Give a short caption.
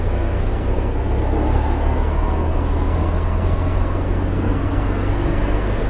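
BMW R1200 GS boxer-twin engine running steadily under way, with heavy wind noise over the microphone.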